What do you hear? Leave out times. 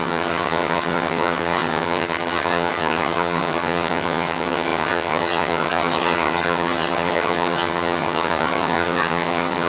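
Shallow rocky stream flowing steadily, with scattered small clicks and splashes from hands working in the water.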